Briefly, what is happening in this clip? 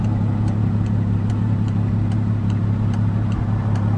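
Volkswagen Jetta's engine idling steadily, heard from inside the cabin.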